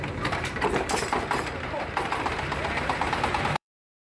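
Dongfeng S1115 single-cylinder diesel engine being hand-started, knocking in quick, even beats over a low rumble. The sound cuts off suddenly near the end.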